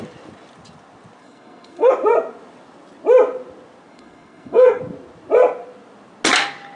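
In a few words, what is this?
dog, air rifle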